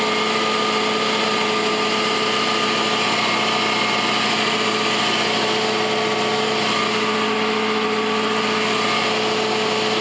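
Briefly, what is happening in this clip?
Truck-mount carpet cleaning machine running steadily, its Honda IGX700 twin-cylinder engine driving the unit. A constant hum with a whine above it sits over a loud, even rushing noise that does not change.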